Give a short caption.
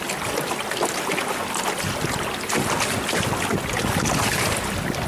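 Choppy lake water lapping and slapping against a small boat's hull in irregular splashes, with wind buffeting the microphone.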